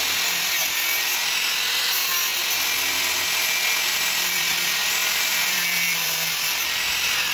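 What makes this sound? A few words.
power tool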